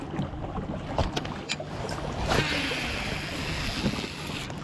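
Small knocks and water sounds around a fishing kayak, with a few sharp clicks and a stretch of steady hiss starting about two and a half seconds in and cutting off a couple of seconds later.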